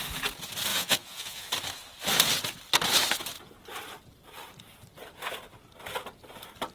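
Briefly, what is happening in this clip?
Rustling and crunching handling noise as metal wood-stove chimney pipe is fitted and moved.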